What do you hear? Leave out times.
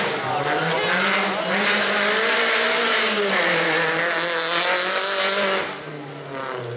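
Volkswagen Lupo slalom race car's engine revving hard, its pitch climbing and falling with throttle and gear changes.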